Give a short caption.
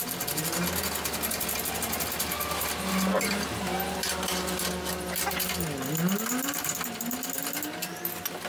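Tool work on the car's front-end fasteners: scattered metal clicks and clinks.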